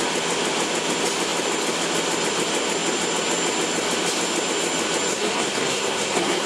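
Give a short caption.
Fameccanica FNL sanitary napkin production line running: a loud, steady machine din with a thin, constant high whine over it.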